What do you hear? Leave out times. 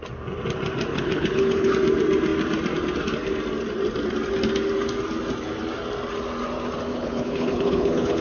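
Bowser model PCC streetcar running along the track: its small electric motor and gears whir steadily, with rapid fine clicking from the wheels on the rails.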